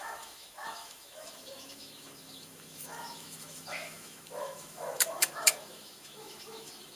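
Dog barking in short bursts, a bark every half second to second with a few pauses. Three sharp clicks close together about five seconds in.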